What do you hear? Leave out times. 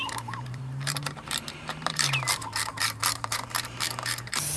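Rapid metallic clicking as stainless steel bolts and a bracket are worked onto an outboard's lower fin.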